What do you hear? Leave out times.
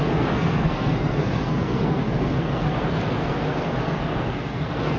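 Steady wind buffeting the microphone over a low rumble, as on an aircraft carrier's open flight deck at sea. It starts abruptly just after the opening.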